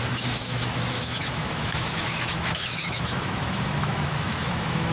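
Kittens' paws scrabbling and rustling on a fabric blanket as they play, in four or five short scratchy bursts over a faint steady low hum.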